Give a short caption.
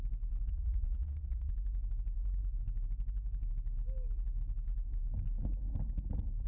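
ATV engine idling steadily, heard close up from a camera on the machine's own front rack: a deep, even rumble.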